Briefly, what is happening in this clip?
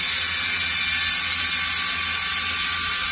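Mazak QTN-200MY CNC turning center running its spindle at a steady commanded speed: an even motor hum with a whine over it, with no cutting heard.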